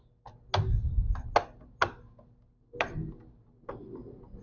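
About half a dozen sharp plastic clicks and knocks as hands handle and press on the underside of an HP Pavilion G4 laptop being put back together, the first with a dull thump.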